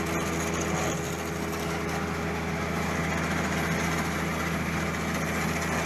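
Engine of heavy construction machinery running steadily, a constant drone with an unchanging hum.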